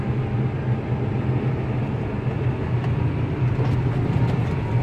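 New Holland T8.320 tractor's six-cylinder diesel running steadily under load while pulling a disc harrow, heard from inside the cab.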